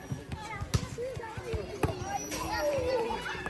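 Several sharp smacks of a volleyball being hit during play, roughly a second apart, over the chatter and calls of players and onlookers.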